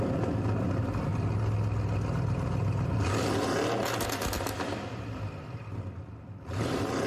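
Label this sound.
car engine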